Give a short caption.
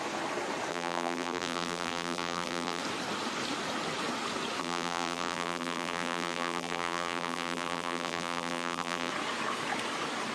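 Shallow rocky stream running steadily, water rushing and trickling over stones.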